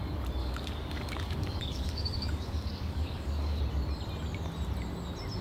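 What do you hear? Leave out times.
Outdoor ambience: a steady low rumble with faint bird chirps a few times.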